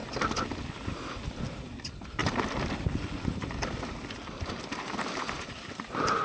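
Mountain bike rolling over a rough dirt trail: tyre noise with a stream of sharp rattling knocks as the bike runs over bumps, briefly quieter about one and a half seconds in.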